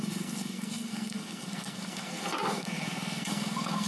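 Hand-pushed single-wheel cultivator with steel tines working dry soil: scraping and crunching through the earth, with scattered clicks and knocks, the loudest about two and a half seconds in, over a steady low hum.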